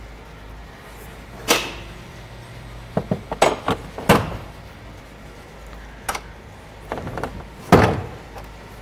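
Metal clicks and clunks of a camper's corner jack being unpinned from its bracket and swung round to a horizontal mount: a series of sharp, short knocks, the loudest about one and a half seconds in, around four seconds in, and about seven and a half seconds in.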